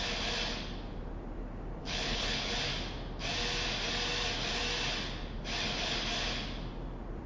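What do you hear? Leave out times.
Small DC motors whirring in starts and stops, in short and longer runs, as they churn out an S.O.S. Morse code call. The motors wind thin wires that tug at perimeter trip alarms without setting them off.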